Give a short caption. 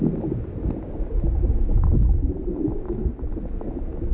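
Muffled low rumble and sloshing of water moving around a GoPro Hero 5 held underwater in shallow reef water.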